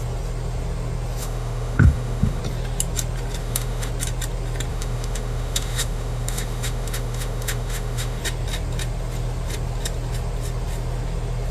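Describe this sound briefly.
Small metal hardware being handled as a wheel is bolted to a dolly plate.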